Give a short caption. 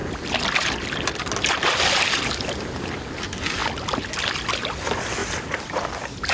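A hooked fish thrashing and splashing at the water's surface in several bursts.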